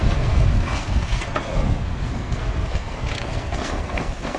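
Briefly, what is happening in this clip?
Hardtail mountain bike rattling down a rooty trail: low rumble of tyres on dirt with scattered clattering of the chain and frame over roots, plus wind on the microphone.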